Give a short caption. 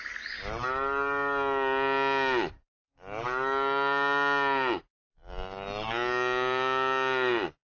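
A steady, high chorus of calling insects with a couple of short rising whistles.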